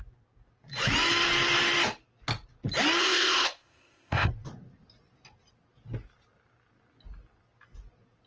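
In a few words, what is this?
drill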